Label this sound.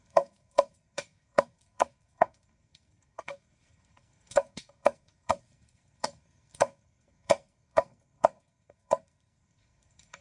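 chopping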